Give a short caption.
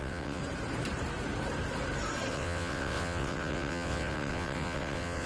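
Chain link fence machine running: a steady mechanical drone with a faint high whine and two light clicks.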